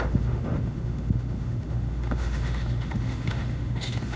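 Handling sounds from a plastic catheterization kit: a few small taps and clicks, then a rustle of packaging about two and a half seconds in as gloved hands reach into the tray.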